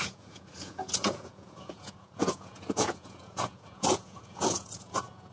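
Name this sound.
clicks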